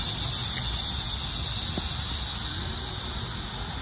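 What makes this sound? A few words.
insects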